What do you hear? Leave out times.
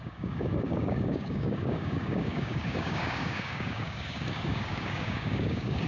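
Wind buffeting the phone's microphone in uneven gusts, with a low rumble.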